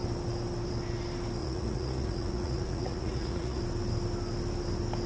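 Steady high-pitched chirring of crickets, unbroken throughout, over a faint low steady hum.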